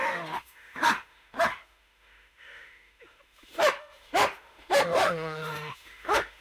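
Dog barking and growling while it plays with a log: a long growling bark about a second long at the start, a few short sharp barks, a quieter spell in the middle, then another long growling bark followed by a single bark.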